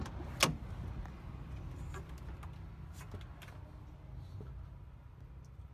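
Driver's door of a Volvo VNL semi-truck cab opening: a latch click right at the start and a sharp clack about half a second in, then a few faint knocks as someone climbs up into the cab, over a steady low rumble.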